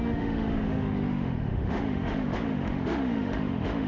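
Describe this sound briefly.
Small dirt bike engine heard close up from the rider's helmet, revving up and falling back several times as the rider shifts and turns.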